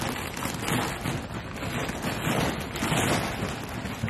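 Rustling of packaging being handled, in irregular bursts of noise.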